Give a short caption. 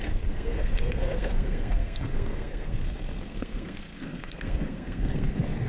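Mountain bike ridden fast down a dirt forest trail: a steady rumble of tyres and wind, with sharp clicks and knocks from the bike rattling over roots and rocks.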